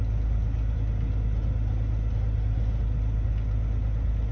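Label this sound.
truck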